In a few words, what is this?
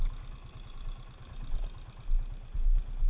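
motorcycle engine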